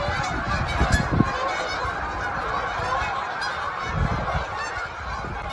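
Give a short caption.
A large flock of geese flying overhead, honking in a continuous overlapping chorus.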